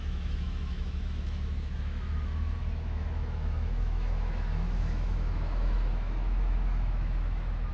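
Low steady rumble of a car's engine and road noise heard from inside the cabin; about three and a half seconds in, the rumble drops to a deeper hum.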